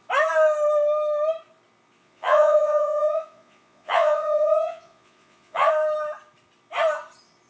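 Beagle baying at a squirrel it has chased up a tree: five long calls, each rising at the start then held on one pitch, the last two shorter.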